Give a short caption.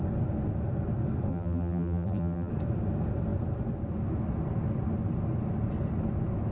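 Steady cabin noise of a Boeing 747-8i: its four GEnx-2B jet engines and the air rushing past the fuselage, heard from a passenger seat.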